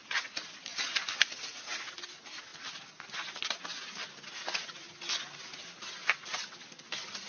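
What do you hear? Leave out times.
Dry fallen leaves crunching and rustling underfoot in irregular crackles as someone walks through the leaf litter.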